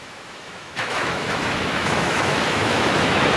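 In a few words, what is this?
ocean waves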